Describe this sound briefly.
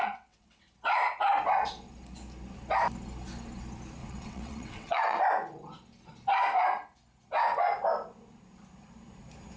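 A dog barking in short bursts.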